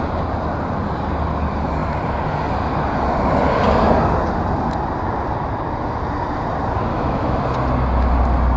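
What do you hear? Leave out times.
Road traffic on a city street.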